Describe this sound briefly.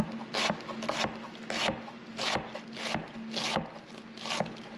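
Chef's knife shredding a head of cabbage on a wooden cutting board.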